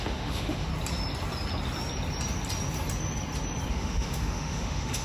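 Outdoor ambience over a steady low rumble, with an insect's thin, steady high-pitched drone that creeps slightly up in pitch. A few faint light clicks, and a short low bump about four seconds in.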